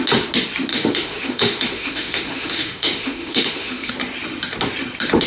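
A brass cleaning rod with an oiled bore brush scrubbing back and forth in an AR-15 barrel's chamber throat: an irregular run of sharp clicks and scrapes, about two or three a second.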